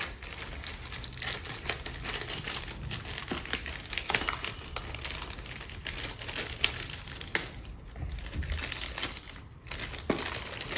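Plastic courier mailer bag crinkling and rustling as it is cut open with scissors, with many small sharp clicks and snips. It gets a little louder near the end as the package inside is pulled out of the bag.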